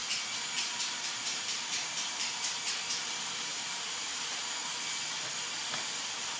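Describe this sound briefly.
K'NEX ride and roller-coaster models running.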